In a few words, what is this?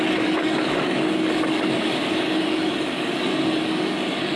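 machine noise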